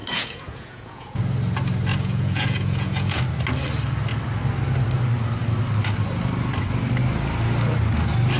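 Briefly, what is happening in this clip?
Rice cakes sizzling on a foil-lined tray in a small electric toaster oven, with chopsticks clicking and scraping against the tray and the oven.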